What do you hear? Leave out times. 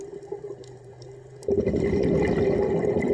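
A scuba diver breathing through a regulator underwater: a high hiss on each inhale.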